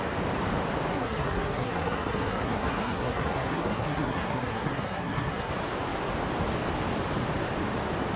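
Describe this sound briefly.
Steady rush of wind and surf on a beach, with wind rumbling on the microphone.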